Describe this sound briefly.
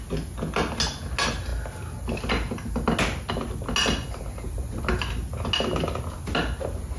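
Metal parts of a two-barrel Motorcraft carburetor clinking and knocking as the top is fitted and lined up on the body by hand: an irregular scatter of light clicks and knocks.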